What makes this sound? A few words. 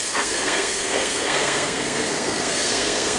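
pressure washer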